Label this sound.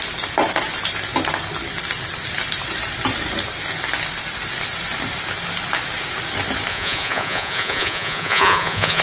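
deep frying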